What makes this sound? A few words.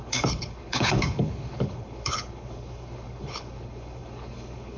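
frying pan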